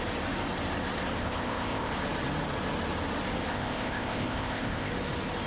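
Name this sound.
fire engine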